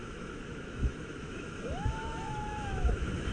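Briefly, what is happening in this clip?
Rushing river water around a whitewater raft, with wind buffeting the microphone.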